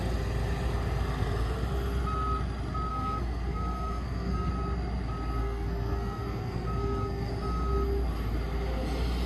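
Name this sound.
reversing alarm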